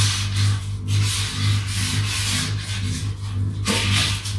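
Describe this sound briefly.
Inside of a nonstick baking pan being greased by hand with butter: repeated scraping, rubbing strokes, over a steady low hum.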